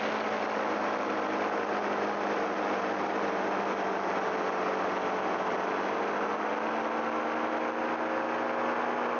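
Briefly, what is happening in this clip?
Light aircraft's engine running steadily in flight, heard on board.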